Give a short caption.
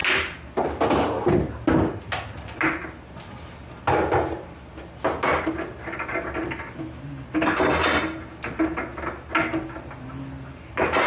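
Pool balls clacking.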